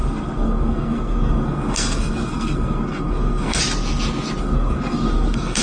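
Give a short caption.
Kitchen scissors snipping the kitchen twine tied around baked bread rolls.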